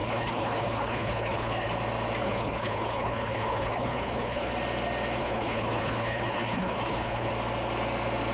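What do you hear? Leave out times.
Diesel engine of a JCB 3DX backhoe loader running steadily while it digs and loads soil, with a tractor engine running alongside.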